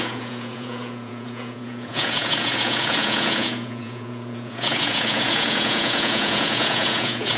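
Dürkopp Adler 204-370 extra-heavy triple-feed sewing machine stitching through thick lifting-sling webbing in two runs, the first about one and a half seconds in and the longer one about four and a half seconds in. Between the runs the motor keeps up a steady hum.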